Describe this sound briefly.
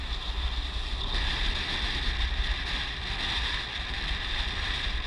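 Wind buffeting the microphone during a ride, a heavy low rumble that rises and falls unevenly, with a steady high-pitched hiss over it.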